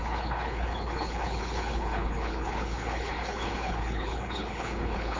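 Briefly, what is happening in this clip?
Crawler bulldozer working, its diesel engine running under load with the steel tracks clanking and squealing.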